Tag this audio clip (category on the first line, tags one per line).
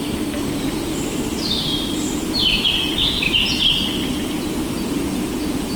Soundscapes > Nature
Dendrophone
field-recording
artistic-intervention
raspberry-pi
modified-soundscape
alice-holt-forest
natural-soundscape
nature
sound-installation
weather-data
phenological-recording
data-to-sound
soundscape